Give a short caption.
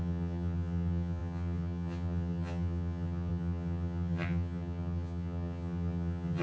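Steady low drone of workshop machinery, with about four light clinks as metal automatic-transmission parts are handled on a workbench.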